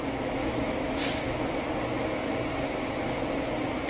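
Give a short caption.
Steady drone of boiler-room machinery running, with a handful of sharp metal clinks as a black iron pipe nipple is threaded by hand into a feed water tank's float valve fitting.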